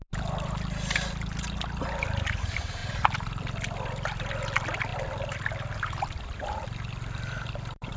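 Hands patting and smoothing wet mud in shallow water: many small irregular squelches and splashes, with water trickling.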